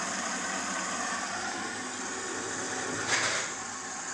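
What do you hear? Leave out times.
LG front-loading washing machine filling with water: an inlet valve opens and water rushes steadily through the detergent dispenser drawer into the drum. It starts abruptly and holds.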